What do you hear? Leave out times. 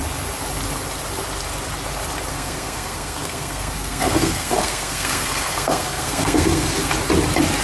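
Tomato, green pepper and onion sauce sizzling in a nonstick pot.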